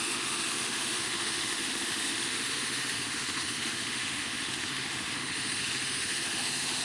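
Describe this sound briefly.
Walking tractor's single-cylinder diesel engine running steadily under load, driving a rotary tiller through flooded paddy mud.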